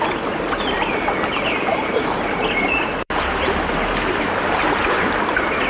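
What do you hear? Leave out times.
Steady rush of flowing water.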